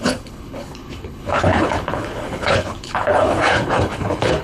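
A large cardboard subscription box being opened by hand. The flaps and packing inside rustle and knock in several bursts, with a sharp knock near the end.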